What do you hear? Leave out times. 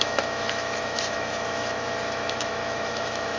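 Cats rubbing against a plastic self-grooming dome lined with bristle brush heads.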